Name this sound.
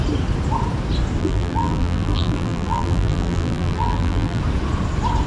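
bird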